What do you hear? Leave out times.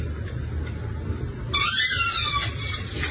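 Small husky-marked dog giving high-pitched squealing yips in three short bursts.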